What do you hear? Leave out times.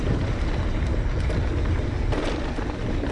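Specialized Stumpjumper Evo mountain bike descending a dirt singletrack at speed: steady wind buffeting on the camera's microphone and tyre rumble, with the rattle and knocks of chain and frame over bumps.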